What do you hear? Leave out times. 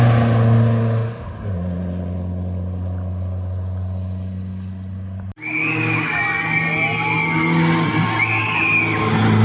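Rally cars at high revs climbing a hill road: one engine builds steadily as it approaches.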